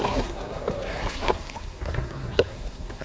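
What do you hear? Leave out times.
Water lapping and splashing lightly at the side of a fishing boat.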